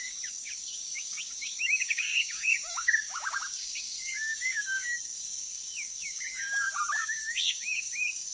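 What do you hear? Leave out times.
White-rumped shama singing varied whistled phrases of rising and falling notes in groups with short pauses, over a steady high drone of insects.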